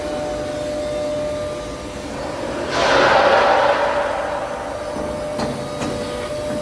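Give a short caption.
Metal coil-processing line machinery running with a steady hum and a constant tone.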